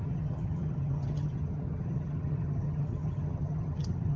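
Steady low background hum with a couple of faint ticks.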